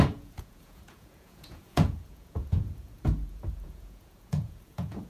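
A small ball bouncing and knocking on a laminate floor: about eight irregular knocks and thumps.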